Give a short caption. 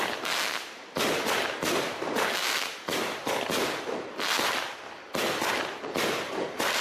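Iskra RAUSZ 61-shot, 30 mm fireworks cake firing: a brief quieter start.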